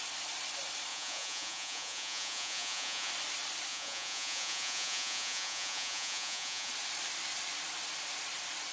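Eggplant and potato pieces frying in hot oil in a wok, giving a steady sizzle.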